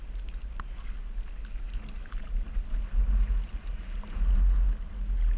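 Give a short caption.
Underwater sound picked up through an action camera's housing: dense crackling clicks and gurgling.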